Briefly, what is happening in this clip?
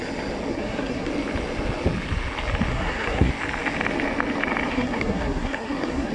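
Mountain bike rolling fast over a dirt and gravel road: a steady rush of tyre noise, bike rattle and wind on the microphone. It grows louder as the bike picks up speed.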